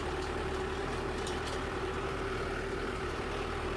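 New Holland Boomer compact tractor's diesel engine running steadily while the tractor is driven, with a constant droning tone over the engine sound.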